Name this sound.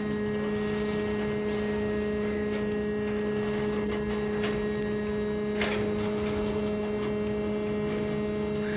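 hum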